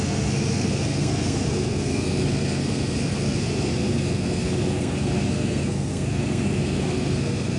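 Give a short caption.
Antonov An-2's nine-cylinder Shvetsov ASh-62 radial engine and propeller droning steadily in cruise flight, heard from inside the cabin.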